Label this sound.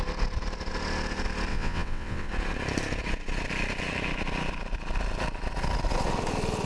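minibike engine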